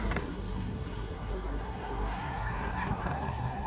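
Drift car sliding sideways, its engine revving hard while the rear tyres screech, the screech growing louder about halfway through.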